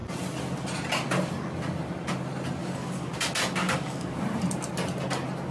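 Scattered knocks and clicks of a knife and a whole fish being handled and cut on a plastic cutting board. The loudest cluster comes about halfway through, with lighter ticks after it, over a steady low hum.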